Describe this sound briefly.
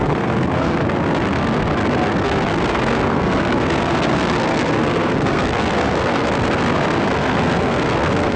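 Loud, steady wind rushing over the microphone, with the running noise of the vehicle carrying the camera underneath, as it moves along a paved road.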